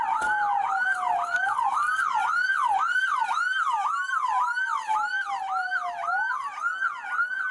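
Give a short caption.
Two emergency vehicle sirens sounding together.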